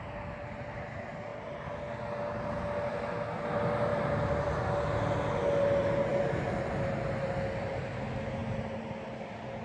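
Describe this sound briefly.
Highway traffic passing.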